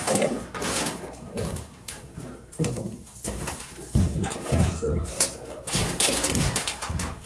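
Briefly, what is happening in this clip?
Scattered clicks, taps and rustles of electrical wires being handled and twisted together by hand at a metal junction box.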